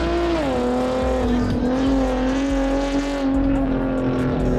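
A car engine held at high revs and loud, its pitch dropping about half a second in and then holding nearly steady.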